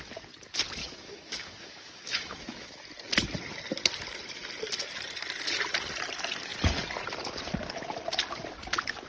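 Footsteps splashing through shallow water running down a rocky trail, roughly one step every three-quarters of a second, over the trickling rush of the water. The running water grows louder about three seconds in and eases near the end.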